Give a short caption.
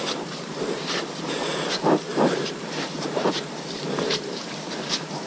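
Footsteps of hikers in boots on a muddy, leaf-strewn forest trail.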